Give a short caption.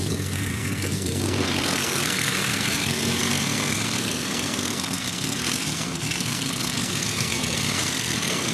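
Gas walk-behind lawn mower's small engine running steadily under load while cutting long grass.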